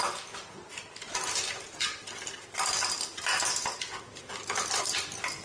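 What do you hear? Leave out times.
Kittens pawing at toys inside a wooden peek-a-boo box with holes, making irregular bursts of clinking and rattling.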